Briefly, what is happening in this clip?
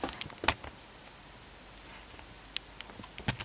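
Handheld camera handling noise: about six light, scattered clicks and knocks over a quiet room background as the camera is moved around the workbench.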